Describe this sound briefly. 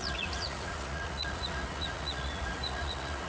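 Low steady rumble of a CSX diesel locomotive running close by.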